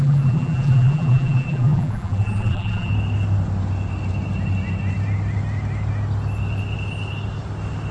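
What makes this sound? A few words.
vehicle engine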